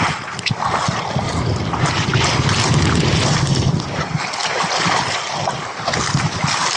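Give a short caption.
Wind buffeting the microphone and choppy sea splashing against a small outrigger fishing boat, with scattered knocks and splashes as a hand line is worked over the side.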